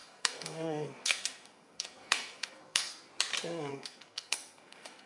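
Click-type torque wrench on small-block Chevy cylinder-head bolts, giving sharp clicks at irregular intervals as it releases at its set torque, on the 40 ft-lb second pass of the tightening sequence. Two short creaks falling in pitch come among the clicks.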